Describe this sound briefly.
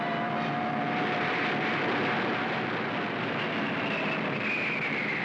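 Propeller fighter plane engines droning on an old film soundtrack.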